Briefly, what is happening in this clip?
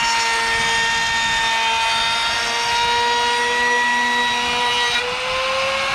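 Handheld compact router running with a steady high whine as its bit cuts a groove along a pine board for a drawer bottom.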